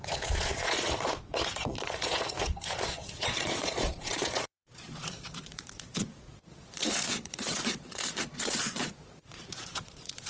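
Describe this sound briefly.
Hands pressing, squishing and pulling slime: dense runs of sticky pops, crackles and tearing sounds.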